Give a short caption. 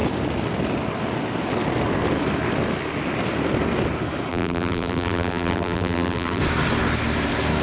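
Passenger hovercraft running past over the water.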